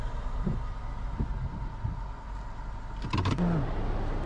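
Steady low rumble of a car running at low speed, heard from inside the cabin. About three seconds in, a quick cluster of sharp clicks as the driver's door is unlatched and opened.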